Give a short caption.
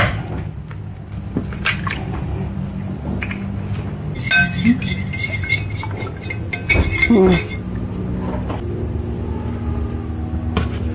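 Eggs cracked on a ceramic plate and beaten, with scattered clinks and taps of utensils on the dishes. A low steady hum and a faint high whine run underneath.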